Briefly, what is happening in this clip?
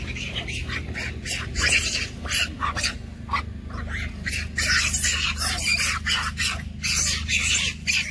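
Young macaques screeching, shrill squawking calls in quick irregular bursts.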